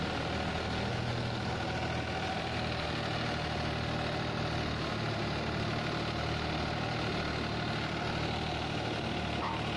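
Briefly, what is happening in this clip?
New Holland tractor engine running steadily at working speed, driving a PTO-powered wheat thresher, with the thresher's drum and fan adding a dense, steady whir.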